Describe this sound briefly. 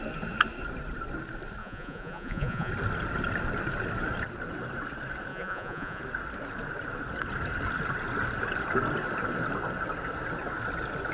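Underwater sound of a scuba dive: a steady high-pitched hum over constant hiss.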